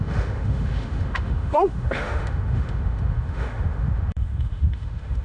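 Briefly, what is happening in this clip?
A 1996 Dyno Air BMX bike rolling over asphalt: steady tyre rumble mixed with wind rumbling on the microphone, with a few light clicks.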